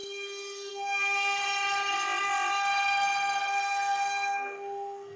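CNC router spindle whining at a steady high pitch. About a second in, the whine grows louder and shriller for some four seconds as the bit cuts into the wooden blank turning on the rotary axis, then eases back to the plain spindle whine.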